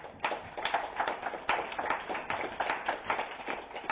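Small audience applauding, with individual hand claps heard distinctly in a quick, irregular patter.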